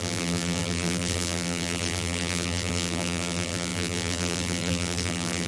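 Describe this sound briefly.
Bathtub tap running steadily, with water poured from a plastic cup splashing over a dog's back.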